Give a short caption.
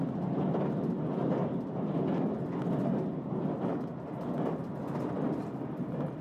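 Limited express train running on the Yosan Line, heard from inside the passenger car: a steady low rumble with frequent irregular knocks from the wheels on the track.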